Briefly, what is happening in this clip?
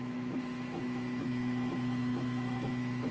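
Prusa i3 MK2S 3D printer running a print.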